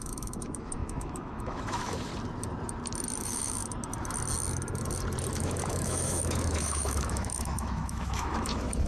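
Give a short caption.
Fishing reel being cranked with a rapid mechanical ticking while a hooked largemouth bass is reeled in, with a couple of dull knocks from handling the rod.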